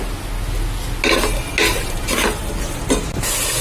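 Wooden spoon stirring and tossing noodles in a hot frying pan, about five quick scraping strokes over a steady frying sizzle.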